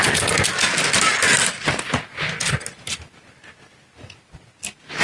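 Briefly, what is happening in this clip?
Shock-corded metal tent pole sections rattling and clicking together as they are unfolded and snapped into place.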